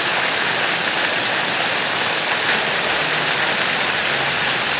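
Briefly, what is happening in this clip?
Fountain jets falling steadily into a pond: an even, unbroken rush of splashing water.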